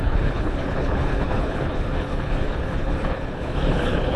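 Motorcycle ride at steady speed: wind rushing over the microphone mixed with the bike's engine running at an even pitch.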